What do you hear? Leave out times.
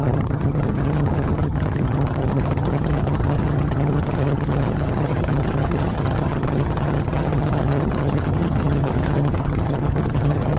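Royal Enfield single-cylinder motorcycle engine running steadily while riding, with heavy wind noise on the microphone.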